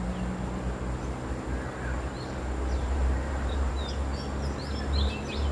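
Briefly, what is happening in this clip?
Outdoor riverbank ambience: many short, high-pitched bird chirps scattered throughout over a steady background hiss.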